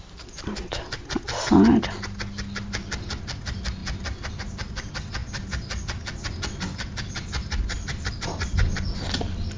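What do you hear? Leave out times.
Felting needle stabbing rapidly and repeatedly into a wool ball on a foam pad, a fast, even series of small clicks.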